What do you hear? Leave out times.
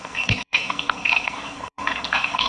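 Press cameras' shutters clicking in a rapid, irregular patter, with a few sharper, louder clicks standing out.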